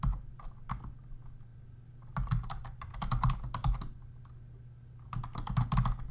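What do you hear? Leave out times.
Typing on a computer keyboard: irregular bursts of keystrokes with short pauses between them, over a low steady hum.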